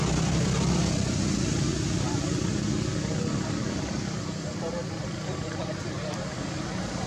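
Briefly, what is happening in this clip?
Low rumble of passing motor vehicles, swelling and fading a few times, with indistinct voices in the background.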